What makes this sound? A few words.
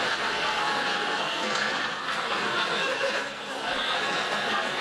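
audience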